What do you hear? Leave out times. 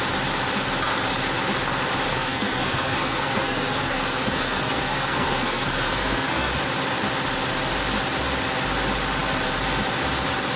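A large circular saw for cutting aluminum runs with a steady mechanical drone, along with other shop machinery.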